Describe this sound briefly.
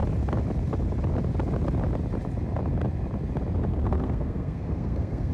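Loud wind buffeting the microphone of a phone held at the window of a car moving at road speed, over the car's steady road noise.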